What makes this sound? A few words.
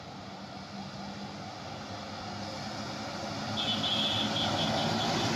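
bus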